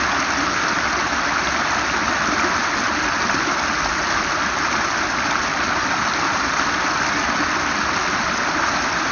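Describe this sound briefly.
Small rocky creek running over little cascades and riffles: a steady, even rush of water.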